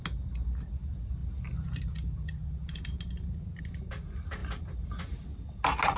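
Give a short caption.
Small clicks and taps of hands handling a die-cast toy van and a 3D-printed plastic roof ladder.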